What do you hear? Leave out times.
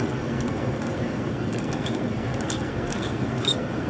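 Metal quill-pen nib scratching and ticking on a glass sheet in short strokes as fine enamel lines are drawn, over a steady low room hum.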